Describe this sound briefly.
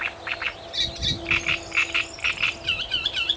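A chorus of frogs croaking.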